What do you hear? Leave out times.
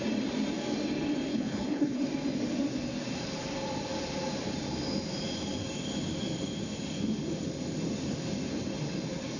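Stockholm Metro C6 train running through a tunnel, heard from inside the car: a steady rumble of wheels on rail, with thin high wheel squeals coming and going.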